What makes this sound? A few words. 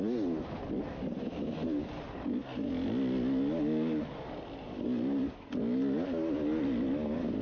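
motorcycle engine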